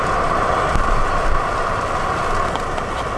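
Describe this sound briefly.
Strong wind buffeting the microphone: a low rumbling rush over a steady hiss.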